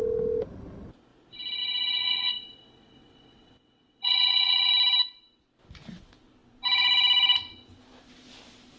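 A phone call being placed: one steady call tone for about a second and a half, then a smartphone ringtone for the incoming call, sounding three times, each ring about a second long.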